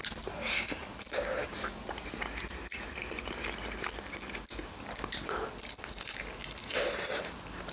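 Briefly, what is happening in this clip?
A person chewing and biting into khinkali (Georgian meat dumplings) close to the microphone, with many small mouth clicks scattered throughout and a few louder ones.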